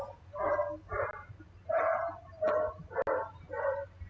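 A dog barking repeatedly in the background: about seven short barks, roughly half a second apart.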